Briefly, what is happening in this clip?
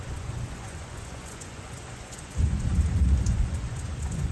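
Steady rain falling.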